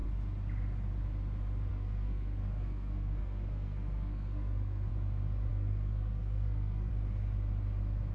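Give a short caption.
Melbourne Z-class tram running, a steady low rumble with a faint constant hum above it.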